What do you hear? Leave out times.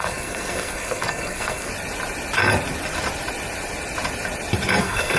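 Scattered light clicks and knocks of small hard pieces being handled and set down on a work surface, a few at a time.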